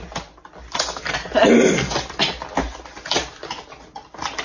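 Cardboard Pokémon card boxes being handled and pulled open by hand: a run of quick clicks, scrapes and rustles of card and packaging, with one louder rasping noise about one and a half seconds in.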